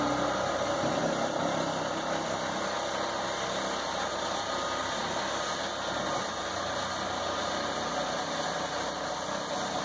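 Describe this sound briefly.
Diesel construction machinery running steadily: the engine of a tracked Geopier aggregate-pier rig and a John Deere compact track loader working crushed stone around the rig's mandrel. It is a continuous, even engine noise with no distinct impacts.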